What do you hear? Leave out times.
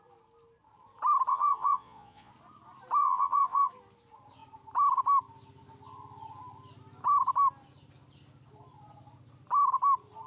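Zebra dove (perkutut) singing its staccato cooing phrase.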